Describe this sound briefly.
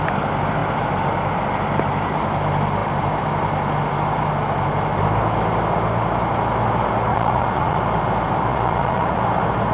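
An engine running steadily, with a low hum that shifts a little in pitch a couple of times, under a steady hiss.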